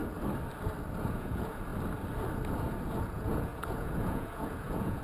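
Wind buffeting the microphone of a camera on a moving bicycle: a steady, gusty rushing rumble, with a couple of faint ticks.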